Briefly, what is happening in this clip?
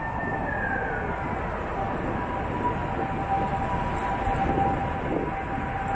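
Street traffic heard from a moving bicycle.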